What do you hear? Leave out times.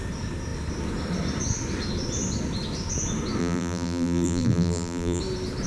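Rainforest ambience.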